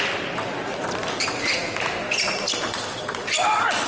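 Table tennis rally: the celluloid ball clicking sharply off the bats and the table in an irregular string of hits, starting about a second in, over a background murmur of voices.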